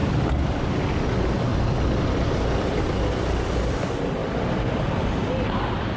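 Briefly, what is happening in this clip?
Kia Bongo 3 truck on the move: a steady engine rumble and road noise.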